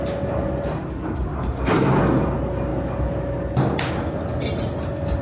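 A heavy thump about one and a half seconds in, then a few lighter knocks and clicks about three and a half and four and a half seconds in, over a steady hum.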